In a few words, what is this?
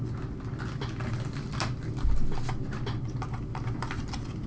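card pack wrapper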